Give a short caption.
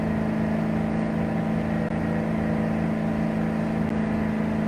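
Steady low hum made of several held tones, with no breaks.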